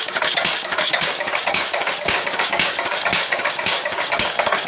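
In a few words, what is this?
engine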